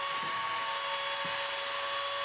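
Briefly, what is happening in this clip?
CNC router's trim-router spindle running at speed with a 6 mm end mill, cutting through a 3 mm acrylic sheet: a steady high whine with the hiss of the cutter in the material, unchanging throughout.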